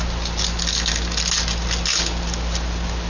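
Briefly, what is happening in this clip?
Hockey trading cards being leafed through by hand, giving a few faint card flicks over a steady low electrical hum.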